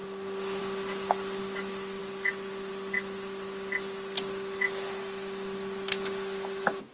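GE MAC 1200 ST electrocardiograph's built-in thermal printer running as it feeds out the 12-lead ECG printout: a faint steady motor hum with soft regular ticks. The hum cuts off abruptly about six and a half seconds in, when the printout is finished.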